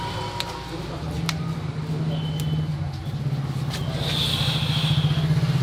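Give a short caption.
Low, uneven rumble of passing road traffic.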